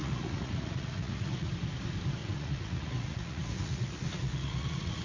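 A steady low rumble that flutters unevenly in level, with nothing else standing out above it.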